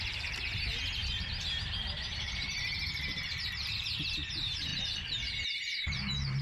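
Many caged domestic canaries singing at once, a dense chorus of fast high chirps and trills, over a low rumble.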